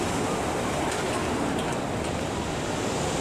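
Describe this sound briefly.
Steady rushing of sea waves.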